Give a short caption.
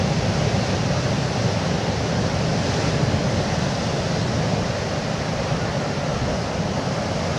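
Ocean surf washing onto a beach.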